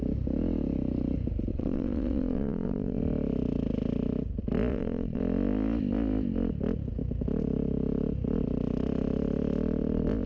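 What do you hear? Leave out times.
Yamaha 250 dirt bike engine revving up and down as it is ridden over rough grass, heard close from the rider's helmet camera. Frequent clattering knocks come from the bike bouncing over the bumpy ground.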